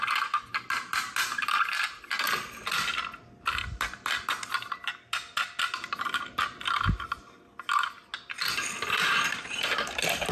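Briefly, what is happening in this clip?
Hard plastic toy pieces being handled, clicked together and knocked on a hard countertop: a dense run of small clicks and rattles in clusters.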